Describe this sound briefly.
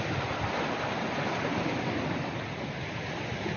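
Sea waves washing and breaking against shoreline rocks.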